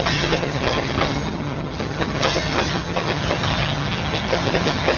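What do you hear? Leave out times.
Freight train of boxcars and covered hoppers rolling past close by: wheels clattering over the rail joints.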